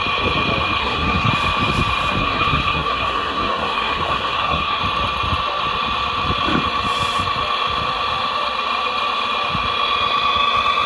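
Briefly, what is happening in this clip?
Hydraulic pump and drive of a radio-controlled Volvo tracked excavator, a model, running with a steady high whine.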